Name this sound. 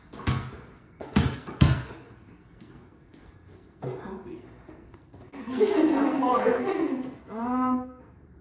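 ball bounce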